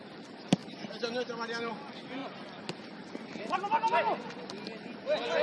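Footballers shouting and calling to each other across the pitch, several short voices, with one sharp knock of a ball being kicked about half a second in.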